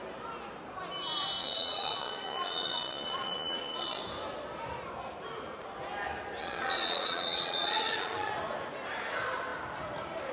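Spectators' voices and chatter echoing through a large gymnasium. Steady high-pitched signal tones sound three times: for about three seconds starting a second in, again about six and a half seconds in, and briefly at the very end.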